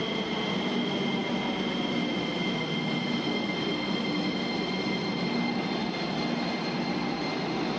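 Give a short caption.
Metro trains running through an underground station: a steady rumble with a high whine and wheel squeal.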